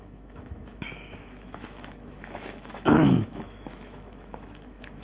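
Scissors snipping and plastic bag wrapping rustling and crinkling as a taped parcel is cut open. About three seconds in there is a short vocal grunt that falls in pitch, and a sharp click comes near the end.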